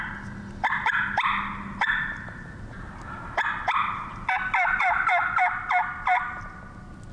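Turkey yelps blown on a hand-held turkey call, imitating a hen to draw in a gobbler: several short sets of yelps, then a quicker run of about eight yelps near the end.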